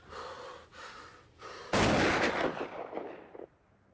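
A gunshot, sudden and very loud about two seconds in, dying away over about a second and a half; a few softer sounds come before it.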